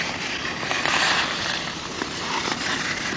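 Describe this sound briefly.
Ice skate blades scraping and gliding across rink ice in irregular strokes, with a few sharp clicks.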